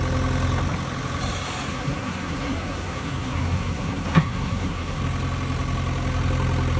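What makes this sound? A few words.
engine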